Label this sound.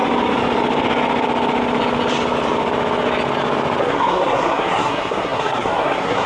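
floatplane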